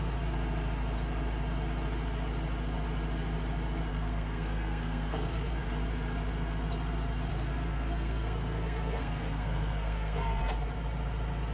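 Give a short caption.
Kubota L5740 tractor's four-cylinder diesel engine running steadily just after a clean start, heard from inside the closed cab.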